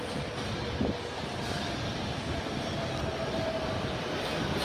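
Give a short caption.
New York City Subway 7 train approaching on an elevated track, its wheels on the rails growing steadily louder as it nears.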